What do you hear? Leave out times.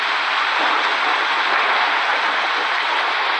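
Recorded thunderstorm ambience from a smart-light app, mostly steady rain hiss, played through a smartphone's small speaker and slowly growing louder.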